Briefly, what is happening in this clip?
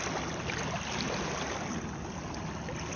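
River water lapping and splashing at the shore in uneven swells.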